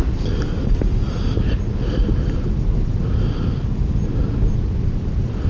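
A hiker breathing hard, each breath a short hiss repeating every half second to a second, over a steady low rumble of wind and handling on the camera microphone. There is a single sharp tap about half a second in.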